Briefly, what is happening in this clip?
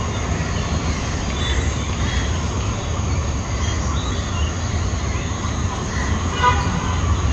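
Outdoor background: a steady low rumble with a few faint, scattered bird chirps.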